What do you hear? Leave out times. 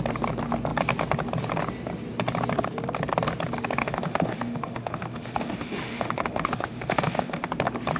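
Fast typing on a computer keyboard.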